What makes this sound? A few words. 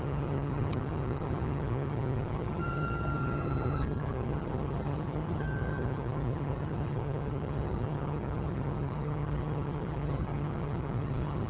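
jet engine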